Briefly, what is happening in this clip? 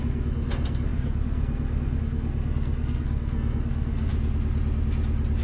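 A truck engine idling.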